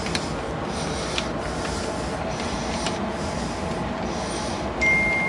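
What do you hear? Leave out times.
A few light metallic clicks from a Powerglide transmission's park and manual-valve linkage being worked by hand, over a steady shop background noise.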